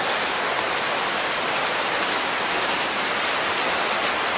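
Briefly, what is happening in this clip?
Steady rushing hiss of flowing water from a nearby stream or waterfall.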